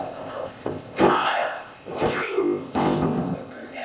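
Three sharp slams on a wrestling ring, about a second apart, the first two each followed by a loud shouted cry.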